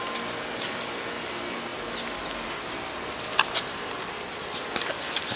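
Keys being handled in the hand: a sharp click a little past halfway, then several lighter clicks and jingles near the end, over a steady background hiss.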